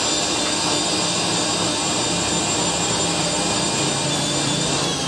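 Electric mixer-grinder motor running steadily at full speed, blending lime juice. Near the end it is switched off, and its whine falls as the motor spins down.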